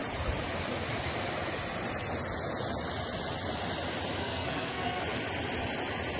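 Steady rush of river water spilling over a small weir and rocks.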